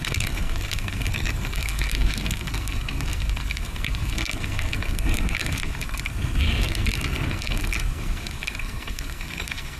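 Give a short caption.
Wind buffeting an action camera's microphone on a moving chairlift.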